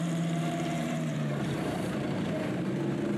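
Audi R8 LMS GT3 race car's V10 engine idling through its open race exhaust, with the idle speed stepping up and down a little every second or two.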